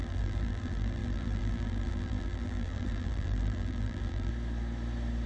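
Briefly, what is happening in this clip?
Cessna TU-206D's turbocharged six-cylinder piston engine and propeller droning steadily in level cruise flight, with a low, even hum that does not change.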